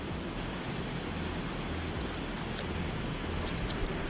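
Steady rush of a fast-flowing river, an even hiss without pitch, with a couple of faint clicks near the end.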